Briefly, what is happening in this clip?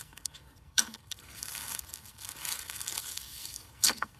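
Hands rummaging through dry grass and dead plant debris full of small plastic litter: rustling and crinkling.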